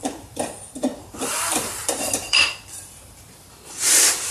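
A heavy ceramic coffee mug being handled, with small knocks and one sharp clink about two and a half seconds in.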